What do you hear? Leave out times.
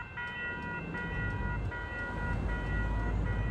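Railroad crossing warning bell ringing in a steady repeating pattern while the gate arms rise after the train has passed.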